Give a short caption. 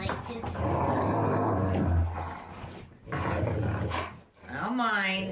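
German Shepherds vocalising in rough play.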